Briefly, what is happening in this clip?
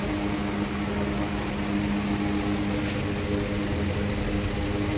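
Steady mechanical hum with a low rumble beneath it, unchanging throughout.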